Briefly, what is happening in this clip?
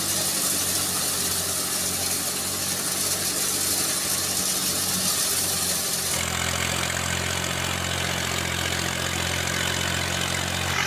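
Tractor engine running steadily under load, driving a wheat thresher, with the thresher's noise over the pulsing engine note.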